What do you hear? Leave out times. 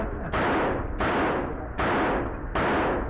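Semi-automatic PPS-43 in 7.62x25mm firing single shots in an indoor range booth: about two dozen sharp reports.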